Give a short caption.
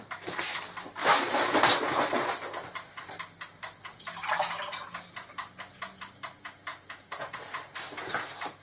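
Kitchen handling noises: scattered light clicks and knocks of dishes and utensils, with a few short rustling stretches.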